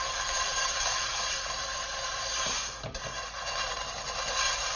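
Stainless steel chainmail scrubber scrubbing around the inside of a cast iron skillet: a steady metallic scratching hiss with a short break about three seconds in. The pan is being scoured clean of stuck-on food left from cooking.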